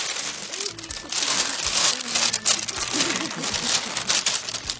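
Plastic shopping bag rustling and crinkling continuously as it is pulled open and a kitten climbs around inside it.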